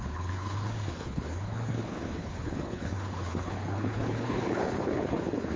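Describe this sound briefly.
Motorcycle engine running while the bike threads slowly through traffic.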